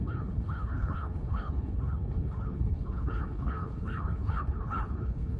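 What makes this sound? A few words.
bird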